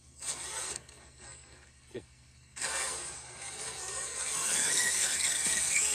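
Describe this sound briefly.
Electric drive motors of RC scale crawler trucks whining in repeated on-off bursts as they are throttled up and over rocks, with a high-pitched whine in each burst.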